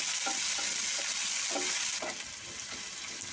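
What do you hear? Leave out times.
Chopped onions sizzling in hot oil in a nonstick pan as a wooden spatula stirs them, scraping the pan now and then; they are being sautéed until soft.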